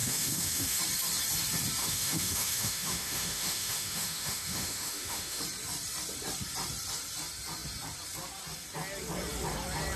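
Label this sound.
steam locomotive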